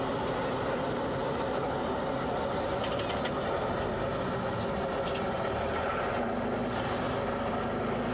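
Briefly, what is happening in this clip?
Tatra 813 8x8 trial truck's diesel engine working hard as the truck crawls over rough ground.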